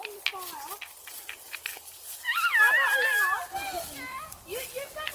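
Children's high-pitched voices: a loud squealing, wavering call a little before the middle, with quieter calls later. Scattered light clicks and crackles run through it.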